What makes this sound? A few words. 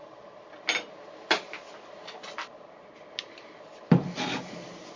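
drill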